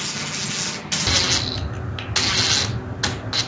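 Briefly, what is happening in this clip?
Wooden picture-frame pieces and the wooden frame clamp being handled with gloved hands: about four short scraping rubs of wood on wood.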